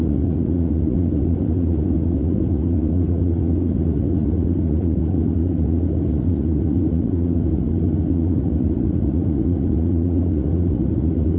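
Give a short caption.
Cabin noise of a Southwest Airlines Boeing 737 during the climb after takeoff: the jet engines and the air rushing past the fuselage make a loud, even rumble with a deep hum, unchanging throughout.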